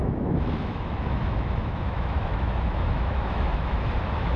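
Steady, loud wind rumble of airflow buffeting the camera microphone in paraglider flight.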